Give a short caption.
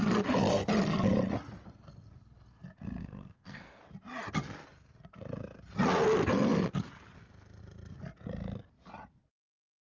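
Tiger roaring.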